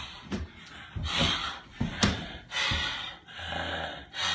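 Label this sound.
breathing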